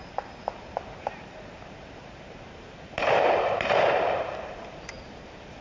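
Shotgun fired twice in quick succession, about two-thirds of a second apart, each report echoing and dying away over a second or so. A few faint ticks are heard beforehand.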